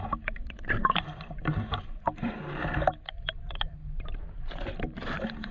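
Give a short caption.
Muffled underwater water movement picked up by a submerged camera, with irregular clicks and knocks as it pushes through water weeds, over a steady low hum.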